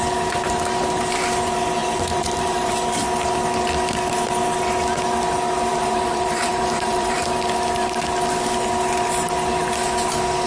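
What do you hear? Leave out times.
Scattered light clicks and knocks from a mixer's circuit board being handled on a workbench, over a steady whine made of several held tones.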